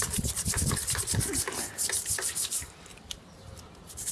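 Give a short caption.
Toothbrush bristles scrubbing an aluminum relic in a bucket of water, in bouts of fast back-and-forth strokes with short pauses between them. The strokes lift off dirt and corrosion loosened by an oxalic acid soak.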